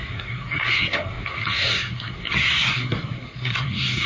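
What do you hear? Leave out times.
A sheet of paper being handled and folded by hand: repeated rustling and sliding swishes as it is smoothed and creased, with a few sharp clicks, over a low steady hum.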